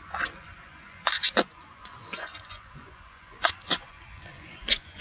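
Sharp clicks and light rattles from handling small objects: a quick cluster of clicks just over a second in, then two more near four seconds.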